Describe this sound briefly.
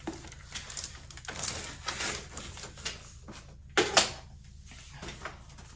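Handling sounds: rustling and scattered light knocks as objects are moved and set down.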